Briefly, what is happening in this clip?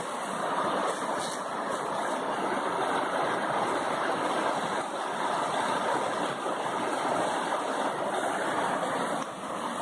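White water of a mountain creek cascading over rocks in a series of small falls: a steady, even rush.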